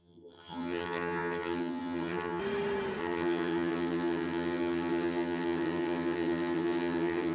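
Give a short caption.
Milwaukee M18 PACKOUT wet/dry vacuum switched on at its low speed.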